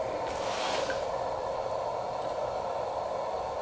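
Homemade 20/40 m CW QRP transceiver receiving on 14.035 MHz: a steady, faint hiss of band noise through its speaker, pitched in a narrow band, with no clear Morse tone.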